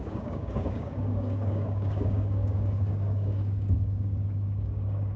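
Miele G7310 SC dishwasher running at the start of its Auto programme, water rushing and splashing inside the tub. A steady low hum sets in about a second in and holds.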